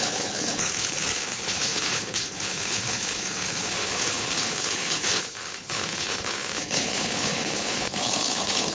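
Electric arc welding on a steel tube mini-bike frame: a steady crackling hiss of the arc, with a brief break about five and a half seconds in.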